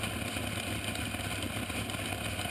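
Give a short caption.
Dirt-track race car engine running at speed, heard close up from an onboard camera, a loud steady drone.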